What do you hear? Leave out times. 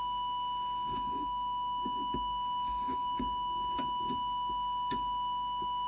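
Small handheld audio oscillator held to a CB radio's microphone, sounding a steady, unwavering whistle as the test tone for measuring FM transmit deviation.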